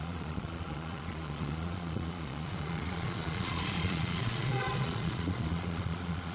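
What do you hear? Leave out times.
Steady engine and road noise of a vehicle driving along a street, with a strong low hum.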